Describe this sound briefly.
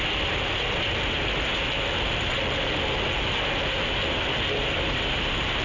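A Plasser & Theurer track tamping machine and ballast plough working side by side on adjacent tracks. Together their diesel engines and working gear make a steady, loud mechanical din.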